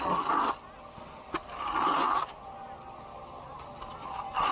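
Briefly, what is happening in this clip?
Edges scraping across packed snow in a series of turns down a slope.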